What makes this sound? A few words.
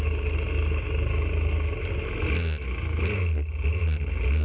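motorcycle engine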